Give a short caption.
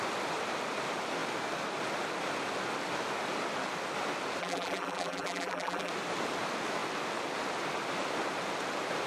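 Rushing water of a mountain stream and waterfall, a steady even rush with no other sounds.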